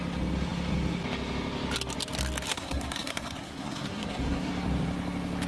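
Aluminium drink cans crunching and crackling as a road roller's steel drum flattens them, in a dense burst about one and a half seconds in, over the roller's engine running steadily.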